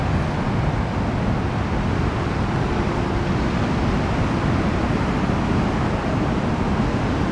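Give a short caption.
Pacific surf during a king tide washing in over a rocky beach, heard as a steady, even wash of noise without distinct breaks.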